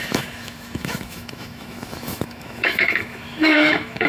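A few light clicks and taps of a knife against a plastic cutting board while a bass is being filleted. Near the end come two short bursts of a voice.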